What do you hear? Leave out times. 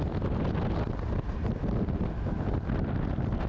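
Wind buffeting the camera microphone on an open-top safari jeep driving at speed, over the jeep's engine and road noise; loud and steady throughout.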